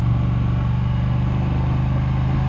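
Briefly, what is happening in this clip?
Triumph motorcycle engine running at low road speed, with wind noise on the microphone.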